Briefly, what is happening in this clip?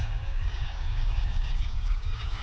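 Xicoy 132 model jet turbine on an RC F-35 making low passes: a high turbine whine over a low rumble.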